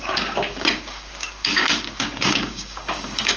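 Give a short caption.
Metal workpiece being clamped back into a metal lathe's chuck by hand, with the lathe stopped: irregular metallic clicks and knocks.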